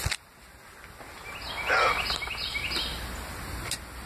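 A bird calling outside, a short run of high chirped notes about two seconds in, over quiet background, with a few sharp clicks.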